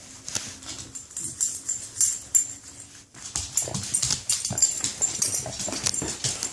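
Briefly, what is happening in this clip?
Dog making short low whines and grumbles while being handled.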